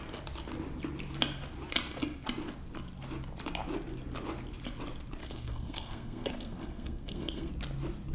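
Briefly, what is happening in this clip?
Close-miked chewing of macarons by two people: soft, sticky mouth sounds broken by many small, irregular crisp clicks.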